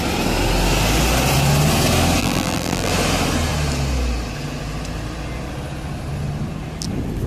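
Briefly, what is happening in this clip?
Road traffic passing close by.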